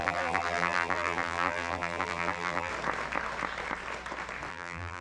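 A large seated audience applauding, dense clapping that thins and dies away near the end.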